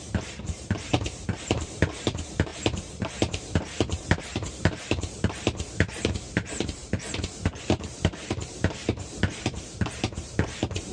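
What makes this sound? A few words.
air pump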